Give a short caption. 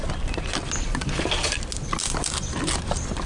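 Irregular wooden knocks and chops: a knife chopping on a wooden block, with sticks of firewood being handled.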